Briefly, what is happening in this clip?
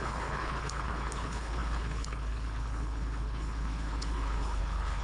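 Steady wind rumble on the microphone and road noise from riding an electric scooter in traffic, with a car engine running close by.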